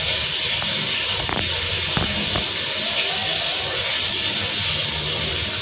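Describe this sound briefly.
A steady high hiss of background noise.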